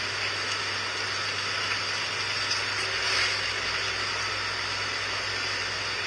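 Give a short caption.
Hydraulic pile breaker squeezing a concrete pile head apart: concrete cracking and broken chunks clattering down over a steady machine hum.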